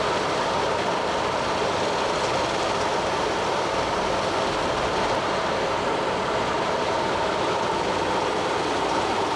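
GE 44-ton switcher locomotive's twin diesel engines idling steadily.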